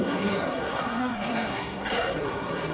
The confucious temple in city of Tainan in Taiwan 台南孔廟 - 台南孔廟 以成書院 13音教學
A class teaching about the traditional 13 instrument for Confucius ceremony.
Tainan City, Taiwan, 7 May 2014, 20:20